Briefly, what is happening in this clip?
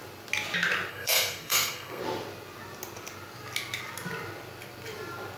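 Eggs being cracked with a steel spoon.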